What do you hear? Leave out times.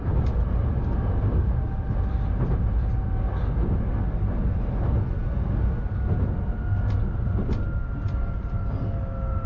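Nankai 12000 series electric train running, heard from just behind the driver's cab. A steady low rumble of wheels on rail carries scattered sharp clicks and knocks from rail joints and points.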